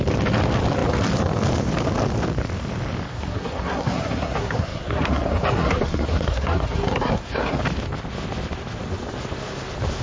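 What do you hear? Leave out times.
Wind buffeting the phone's microphone on a moving motorcycle, over the Yamaha motorcycle's running engine and road noise. The rush rises and falls throughout.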